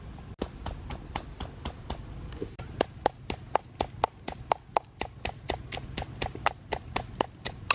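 Wooden pestle pounding red chilies and peppercorns in a small clay mortar: a steady run of knocks, about four a second, louder from about two and a half seconds in.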